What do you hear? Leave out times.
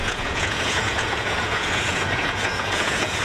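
Double-stack intermodal well cars of a freight train rolling past: a steady, loud rumble and rattle of steel wheels on rail, with a fast, constant clicking.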